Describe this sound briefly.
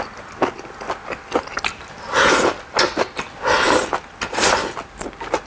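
Close-up eating of wide oil-splashed noodles (youpo mian): wet mouth clicks and smacking while chewing.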